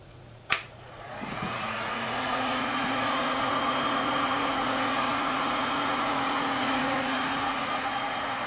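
Handheld electric heat gun clicked on, its fan spinning up over about a second and then running steadily with a low steady tone. It is clicked off near the end and winds down.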